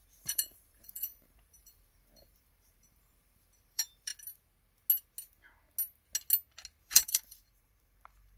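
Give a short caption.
Sharp metallic clinks and taps as the metal poles of a cooking tripod are handled and set up over a campfire.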